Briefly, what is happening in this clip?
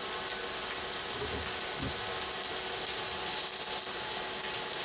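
Julienned carrots frying in hot vegetable oil in a pan, a steady crackling sizzle, as they are stirred with a silicone spatula.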